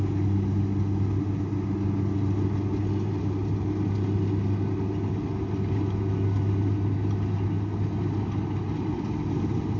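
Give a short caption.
Kubota combine harvester's diesel engine running steadily while it cuts rice, a constant low hum with no change in speed.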